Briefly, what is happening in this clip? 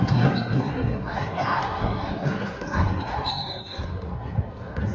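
Basketball dribbled on a hardwood gym floor, with repeated bounces under the indistinct voices of players and spectators in the gym.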